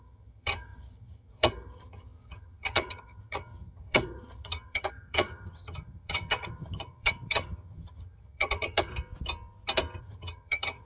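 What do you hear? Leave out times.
A metal spanner worked back and forth on a Ford Territory's ball joint nut: an irregular string of sharp metallic clicks and clinks, some in quick runs.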